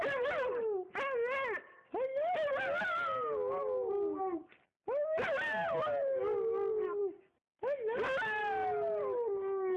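A dog 'talking': four long, wavering howl-like calls in a row, each sliding down in pitch, with short breaks between them.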